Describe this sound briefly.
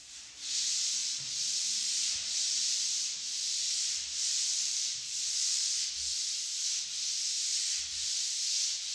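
Drywall pole sander rasping back and forth over dried joint compound on a drywall ceiling, a steady rhythm of sanding strokes.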